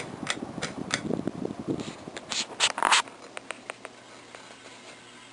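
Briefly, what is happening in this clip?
Ceiling fan running, the air off its blades buffeting the microphone.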